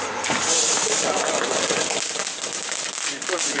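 Consumer fireworks crackling: an irregular string of sharp pops and snaps with some hiss, while people talk in the background.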